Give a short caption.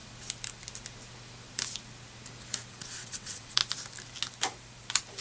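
Hands handling paper and washi tape on a scrapbook page.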